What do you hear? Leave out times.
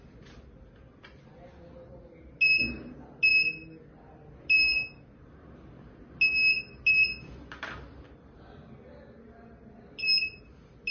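Hope Scorpion 700139 hand-held metal detector sounding its alarm: short high-pitched beeps in clusters of a few at a time, with pauses between, each cluster signalling that the wand has passed over a metal test sample.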